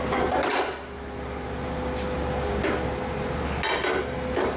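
Steel fixture plates knocking and clinking against each other and the press frame as they are set in place: a quick cluster of sharp metal knocks at the start, one about three seconds in, and several more near the end, over a steady background hum.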